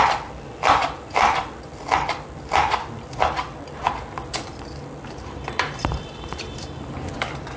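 Serrated kitchen knife chopping banana blossom florets finely on a wooden cutting board, a sharp chop every half second or so. The chopping stops about four and a half seconds in, followed by a few lighter knocks and clicks.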